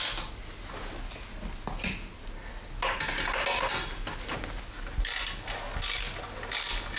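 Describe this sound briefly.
Ratchet wrench clicking in short runs as the exhaust pipe bolts are done up, with scattered knocks and clinks of tools and metal.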